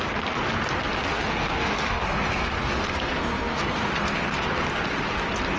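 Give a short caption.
Recorded rain falling steadily: an even hiss with many small drop ticks scattered through it. It serves as the masking track under which subliminal affirmations are embedded.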